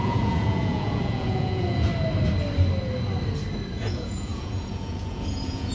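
Victoria line 2009 Stock tube train braking into a station: the traction motors' whine falls steadily in pitch over the first few seconds as the train slows. Under it runs a steady low rumble from the carriage.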